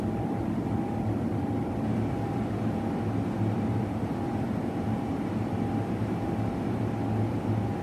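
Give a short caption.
A machine running steadily: a constant low drone with a steady higher-pitched hum over it, unchanging throughout.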